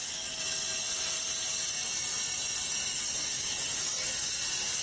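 Vertical band-blade foam cutting machine running with a steady high-pitched hiss as a foam block is pushed through the blade.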